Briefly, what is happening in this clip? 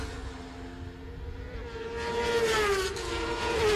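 Distant superbike racing motorcycle engines, faint, their high-revving buzz rising and falling in pitch several times.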